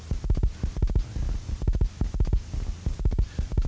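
Deep, rhythmic thumping, about two beats a second and often in close pairs, over a steady low hum.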